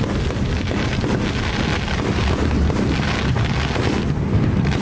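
Aerial fireworks going off, a dense, unbroken rumble of overlapping bursts and crackle.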